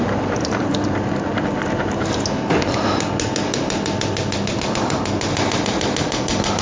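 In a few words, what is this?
ticking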